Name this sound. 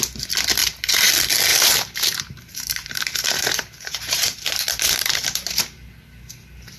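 foil wrapper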